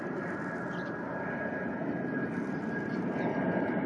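Jet engines of a Boeing 777-200 airliner climbing out after takeoff: a steady rumbling roar with a thin steady whine over it, growing slowly louder.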